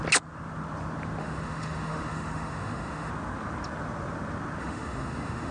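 Steady low rumble of distant road traffic with a constant low hum, and one sharp click about half a second in.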